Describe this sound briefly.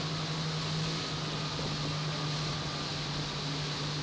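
Motorboat engine running steadily at cruising speed, a constant low drone, mixed with rushing wind and water noise as the boat moves along.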